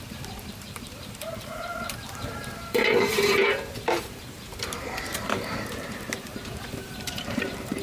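Farm poultry calling: a loud, harsh call about three seconds in, a short one half a second later, then fainter calls.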